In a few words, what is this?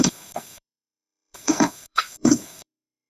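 computer keyboard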